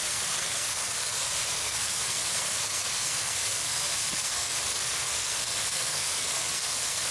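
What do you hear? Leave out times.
Steady rush and splash of water: a shallow landscaped stream running over rocks, giving way to an artificial rock waterfall pouring into a pool.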